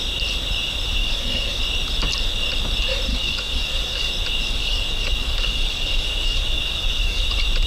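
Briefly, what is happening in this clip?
A steady chorus of night insects, crickets trilling as one continuous high drone.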